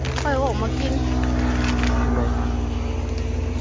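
A motor engine running steadily with a low hum, getting a little louder about a second in. Light rustling of palm fronds being pulled by hand comes over it.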